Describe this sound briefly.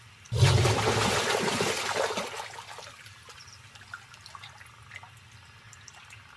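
Water splashing and churning as Nile crocodiles thrash and lunge in shallow river water.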